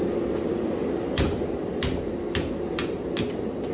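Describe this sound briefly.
A hand hammer strikes a steel tool seated in the punched eye of an axe head held in a leg vise, working the eye open.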